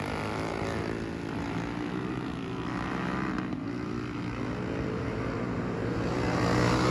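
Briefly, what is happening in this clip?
A field of dirt-oval racing karts running their small single-cylinder engines at racing speed, the engine pitch rising and falling through the corners.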